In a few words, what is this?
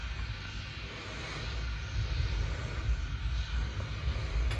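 TV speaker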